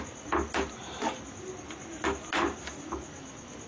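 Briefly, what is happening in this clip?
Metal spoon scraping and knocking against a stainless steel pan while stirring thick, reducing carrot halwa: about eight short, irregular strokes with quiet gaps between them.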